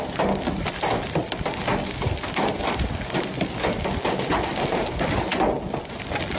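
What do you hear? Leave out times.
Hail pelting down: a dense, continuous clatter of hailstones striking hard surfaces, many small impacts overlapping with a steady rushing noise underneath.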